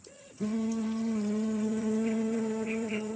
Sea shore bubbles, Jaaguranna
bubbles coming from under the water
18 July, ~22:00